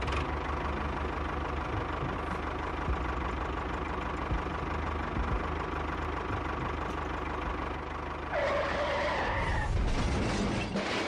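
Tractor engine running steadily with a low, even pulse. A brief higher-pitched tone joins about eight and a half seconds in, and the sound turns louder and rougher about nine and a half seconds in.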